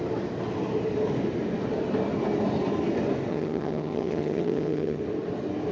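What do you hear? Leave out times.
Railroad passenger coaches rolling past close by, with a steady rumble of wheels on rail and the wheel flanges squealing on the curve in wavering tones.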